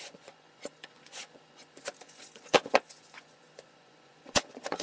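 Wooden boards being handled on a shop table: hands sliding over them and the boards knocking against each other and the tabletop. Light rubbing and clicks, with two sharp knocks about three seconds in and a cluster of knocks near the end.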